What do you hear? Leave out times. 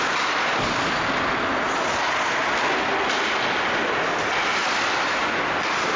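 Ice hockey game noise on the rink: a steady, loud din with many short, sharp scrapes and clacks.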